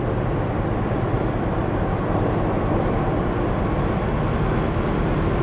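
Steady low rumble of an approaching freight train's diesel locomotives, not yet in sight.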